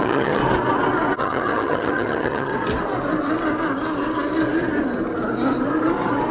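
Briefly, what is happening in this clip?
1/10-scale SCX10 II RC crawler's 540 45-turn brushed motor and geared drivetrain whining, the pitch rising and falling with the throttle as it crawls up loose dirt and rocks.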